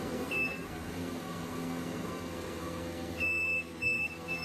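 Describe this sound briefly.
Diesel engines running at a low steady rumble.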